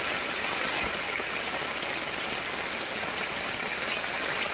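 Steady rush of heavy rain and floodwater flowing along a street.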